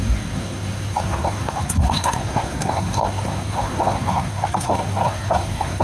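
Two rabbits munching food from a small bowl: a quick, irregular run of soft crunching clicks that starts about a second in.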